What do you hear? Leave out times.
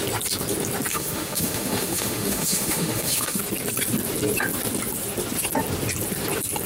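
Close-up eating sounds: a man chewing and biting beef head curry, with wet mouth sounds and many scattered sharp clicks, while his fingers tear meat from the cooked beef head.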